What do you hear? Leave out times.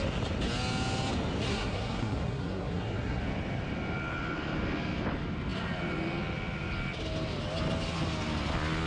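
Motorcycle engines running on the move, their pitch rising and falling with the throttle, under a steady rush of road and wind noise.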